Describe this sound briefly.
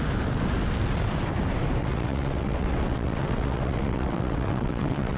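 Loud, steady rush of wind over the microphone of a camera carried by a wingsuit flyer in high-speed flight.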